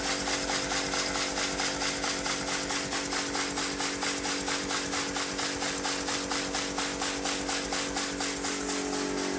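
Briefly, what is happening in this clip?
Homemade steam engine running fast on compressed air at about 8 bar, with a rapid, even chuffing of exhaust and air hiss as it spins a bicycle wheel used as a flywheel.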